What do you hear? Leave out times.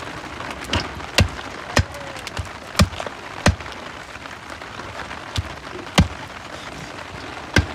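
Machete chopping a goat head on a wooden stump block.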